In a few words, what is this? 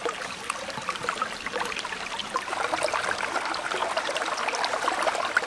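stream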